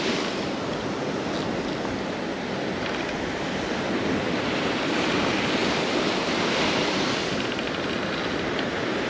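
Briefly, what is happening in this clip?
Gulf surf breaking on the beach.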